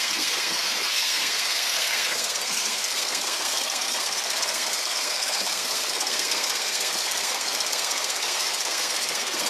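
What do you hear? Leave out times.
Tractor-drawn potato harvester at work: a steady, loud mechanical noise from the digger and sieving chain conveyor together with the tractor engine.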